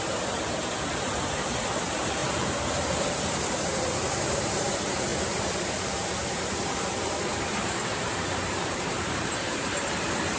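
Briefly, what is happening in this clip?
LGB F7 G-scale model diesel locomotives running on the layout track: a steady rolling hiss and rumble.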